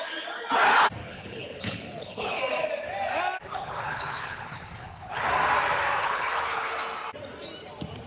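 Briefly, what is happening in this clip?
Live basketball game sound in a gymnasium: a ball dribbling on the hardwood amid crowd voices and shouts.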